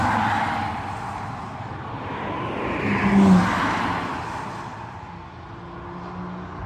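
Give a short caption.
Cars passing one after another at speed, each a swell of engine and tyre noise that rises and falls, about four pass-bys in all.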